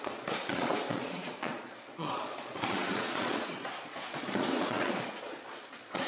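Boxing gloves striking during a sparring round: several sharp punch impacts, mixed with shoes shuffling and scuffing on a concrete floor and heavy breathing.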